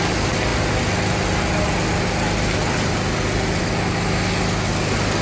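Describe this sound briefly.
City street ambience.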